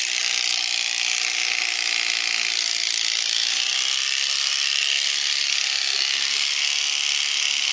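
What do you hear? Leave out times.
Electric shearing handpiece running steadily, its reciprocating cutter clipping through alpaca fleece with an even, high-pitched buzz.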